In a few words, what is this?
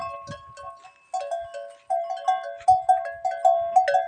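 camel bell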